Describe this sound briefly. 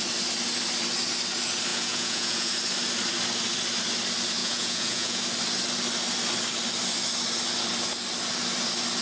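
Welding arc hissing steadily during hardfacing overlay of a raw mill grinding table, over a constant low hum.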